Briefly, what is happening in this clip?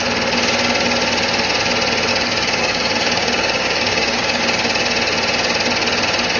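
Film projector running steadily: an even mechanical drone with many fixed tones that does not change.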